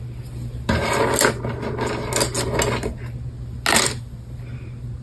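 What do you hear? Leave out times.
Light handling sounds of a spiral-bound sketchbook being moved on a desk: paper rustling and scattered small clicks and taps.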